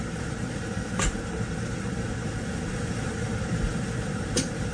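Steady low rumbling noise from the stove as spinach cooks in a pan of liquid, with three short sharp ticks.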